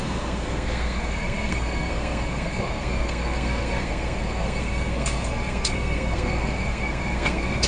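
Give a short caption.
Metro Cammell electric multiple unit standing still, its onboard equipment giving a steady low hum.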